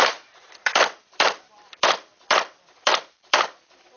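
A handgun firing a rapid string of about seven shots, roughly two a second, as a practical-shooting competitor engages paper targets.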